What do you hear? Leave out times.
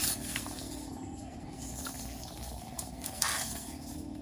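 Outdoor ambience.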